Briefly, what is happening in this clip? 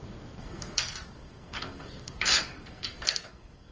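Small metal clicks, clinks and short scrapes at irregular intervals as bolts are fitted by hand to bolt a metal corner plate onto an aluminium extrusion frame leg.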